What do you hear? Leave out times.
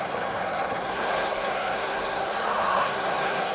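Hand-held angle grinder with a cutting disc spinning up and cutting through the thin steel blade of a weed slasher: a steady whine over the hiss of the cut.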